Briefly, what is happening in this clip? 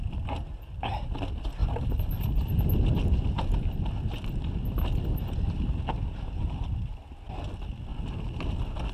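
Mountain bike rolling downhill over a rocky trail: wind buffeting the microphone, with tyre noise and scattered rattles and knocks from the bike over stones.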